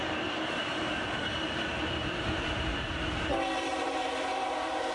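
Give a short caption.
Diesel freight locomotive horn sounding several long blasts for a grade crossing as the train approaches. Between the blasts a low engine and rail rumble grows louder, and a steady high crossing-signal bell rings.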